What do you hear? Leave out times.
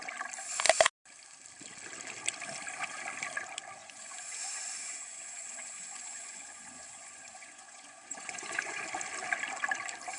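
Scuba diver breathing through a regulator, heard underwater.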